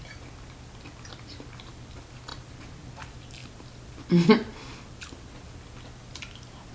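A person chewing food, with faint wet mouth clicks over a low steady hum, and one brief louder sound about four seconds in.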